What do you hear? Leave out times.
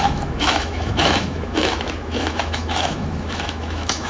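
Close-miked biting and chewing of crispy fried ramen noodle rings: a run of irregular, sharp crunches.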